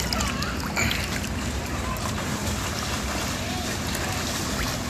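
Pool water lapping and sloshing under a steady low rumble of wind on the microphone, with faint voices in the background.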